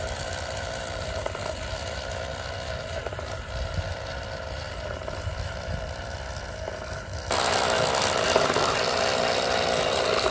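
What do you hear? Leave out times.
Small electric motor of a miniature DIY sowing machine running steadily with a whine as it drives the machine along through its gearing and sprocket wheels.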